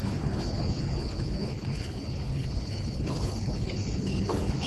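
Steady, high-pitched insect chorus shrilling without a break, over a low background rumble.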